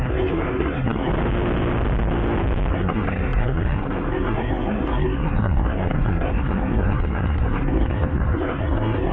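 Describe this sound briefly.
Wind rushing over a bike-mounted camera's microphone as a Yamaha sport motorcycle rides at speed, loud and steady.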